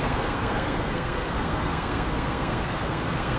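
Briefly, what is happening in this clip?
Steady low rumble and hiss of a large airport terminal's ambient noise, with no distinct events.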